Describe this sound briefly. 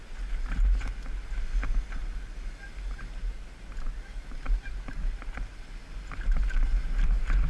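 Wind rumbling on an action camera's microphone during a fast downhill mountain-bike descent, with knobby tyres rolling over dry dirt and loose rock. Scattered sharp clicks and rattles come from the bike over bumps.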